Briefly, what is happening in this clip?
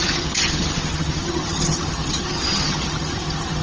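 Soft rustling and crinkling of a white wrapper being folded around dried rose petals.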